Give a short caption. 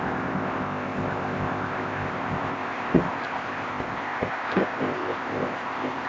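Military helicopters flying past at a distance: a steady rumble of rotor and engine noise.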